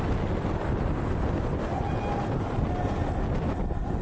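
Wind buffeting the microphone of a phone carried by a cyclist riding through a road tunnel: a loud, steady rumbling noise.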